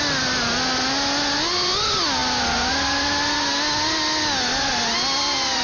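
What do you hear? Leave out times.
FPV racing quadcopter's electric motors and propellers whining loudly, close up from the drone itself, the pitch rising and falling with the throttle as it banks and weaves.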